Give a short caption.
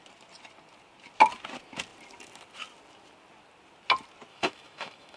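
Split firewood logs knocking and clunking against each other as they are pulled from a woodpile and gathered in the arms.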